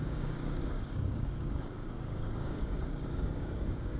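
Yamaha MX King 150's single-cylinder four-stroke engine running as the motorcycle rides along, mixed with a steady rumble of wind on the microphone.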